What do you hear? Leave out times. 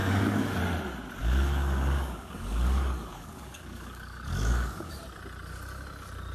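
Land Rover Discovery TD5's five-cylinder turbodiesel revving in repeated bursts, its pitch swinging up and down.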